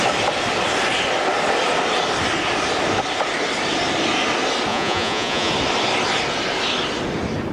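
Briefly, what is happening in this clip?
A steam train passing, its coaches rolling along the rails with a steady rush of noise.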